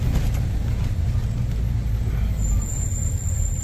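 Tata truck's diesel engine running with a steady low rumble and road noise, heard from inside the cab. A thin, high steady whistle comes in a little past halfway.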